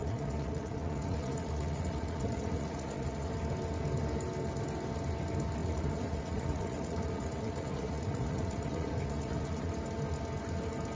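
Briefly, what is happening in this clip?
Twin saw log edger and its sawmill machinery running idle: a steady low hum with several constant tones above it and no changes.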